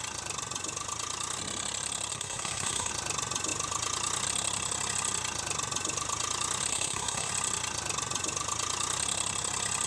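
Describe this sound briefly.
Tractor engine running steadily and loudly.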